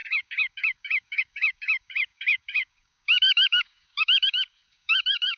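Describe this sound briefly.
Bar-tailed godwit calling: harsh, nasal notes given singly and in pairs.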